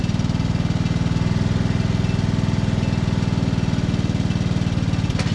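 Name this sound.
lawn mower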